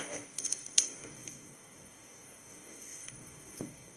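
Light clicks and rattles of small parts being handled: a carbon-brush holder with its coil spring and spade connector being worked out of an angle grinder. The sharpest click comes about a second in, with a few fainter ticks near the end.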